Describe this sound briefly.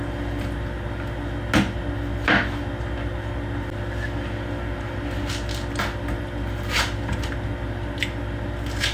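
Kitchen knife clicking and knocking on a plastic cutting board while fruit is cut.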